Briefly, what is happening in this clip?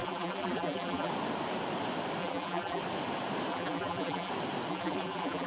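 Water of a man-made cascade waterfall pouring and splashing down over large stacked stone blocks.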